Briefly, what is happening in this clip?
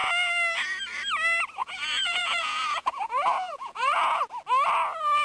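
Newborn baby crying: a run of wailing cries, one after another, each rising and falling in pitch.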